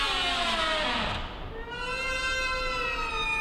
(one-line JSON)
{"title": "Krügerstraße, Mannheim, Deutschland - Favourite door A 2", "date": "2021-07-30 14:10:00", "description": "Same door as A1 but recorded with a Sound Devices 702 field recorder and a modified Crown - SASS setup incorporating two Sennheiser mkh 20 microphones.", "latitude": "49.45", "longitude": "8.52", "altitude": "94", "timezone": "Europe/Berlin"}